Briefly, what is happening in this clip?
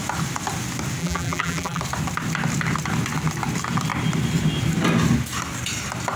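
A metal spoon stirring and scraping a thick mayonnaise-based sauce around a stainless steel bowl, a continuous wet scraping with rapid small clicks.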